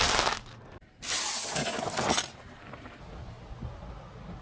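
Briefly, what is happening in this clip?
A car tyre rolling over and crushing brittle things, among them wafer ice cream cones: several separate bouts of crunching and cracking, with abrupt cuts between them.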